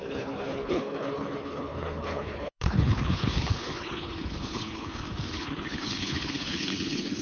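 A model F7F Tigercat's twin Saito FG-33R3 radial engines drone steadily as it flies at a distance. About three seconds in the sound breaks off for an instant, and then a rough gusty rumble of wind on the microphone covers a lower, steadier engine hum.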